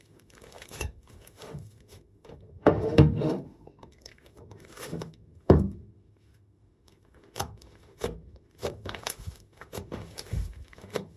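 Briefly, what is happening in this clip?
Glossy slime mixed with clay and glitter being squeezed and kneaded by hand, giving wet squelches at irregular intervals.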